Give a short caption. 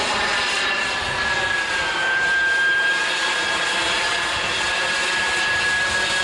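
Radio-controlled model jet's small turbine engine whining steadily in flight, the high whine drifting a little in pitch.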